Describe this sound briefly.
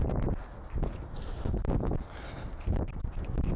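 Bicycle rattling and knocking as it rolls over a sidewalk of concrete paving stones, with a steady low rumble of wind on the microphone.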